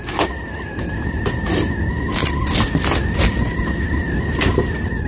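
Wood fire in the stove whistling: a faint, steady high whistle, with a few sharp ticks and crackles scattered through it.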